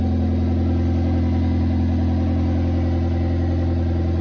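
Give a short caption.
2004 Nissan Sentra SE-R Spec V's 2.5-litre four-cylinder engine, freshly turbocharged, idling steadily on its first run, with no exhaust fitted yet.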